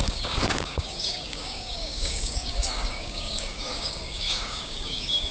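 Outdoor ambience with birds chirping and twittering, and a few sharp knocks in the first second.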